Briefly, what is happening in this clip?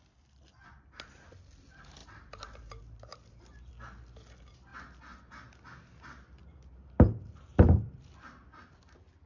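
A spoon scraping thick batter from a glass bowl into a parchment-lined cake tin.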